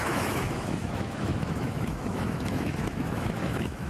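Plastic ball-pit balls clattering and rustling in a dense, continuous rattle as two people jump into the pit; it starts suddenly and stops abruptly near the end.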